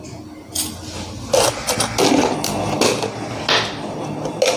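A plastic jar being handled and opened: a series of sharp clicks and knocks from the lid and container, about one a second.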